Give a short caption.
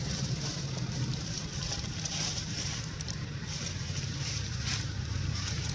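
A road vehicle passing by.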